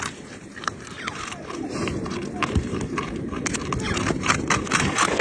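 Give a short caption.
Marmot biting and chewing a crisp puffed-grain cake.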